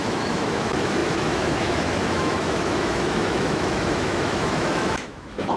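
Steady rushing background noise with no distinct events, cutting off abruptly about four and a half seconds in.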